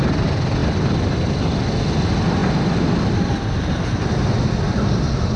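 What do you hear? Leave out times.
Racing kart engine running under throttle, heard from the kart's own onboard camera, with wind and road noise mixed in.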